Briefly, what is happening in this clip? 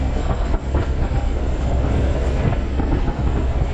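A BNSF freight train in motion, heard from on board: a steady low rumble with many irregular knocks and rattles.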